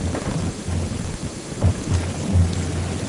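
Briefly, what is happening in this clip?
Low rumble and hum of a meeting hall's microphone system, swelling and fading, with a few faint knocks and rustles.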